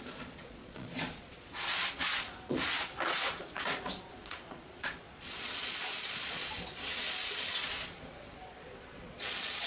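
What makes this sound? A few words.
steam hiss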